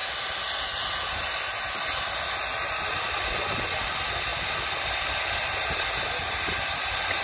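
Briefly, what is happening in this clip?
A corded power saw runs steadily, cutting plywood.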